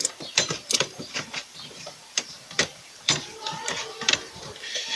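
Irregular small clicks and ticks of a screwdriver and fingers working screws into the plastic trim of a Chevrolet Aveo's climate-control panel, the sharpest click a little past the middle.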